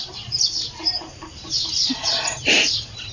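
Domestic chickens clucking in short low pulses, with small birds chirping high above them. Two brief breathy rushes come at the start and again about two and a half seconds in.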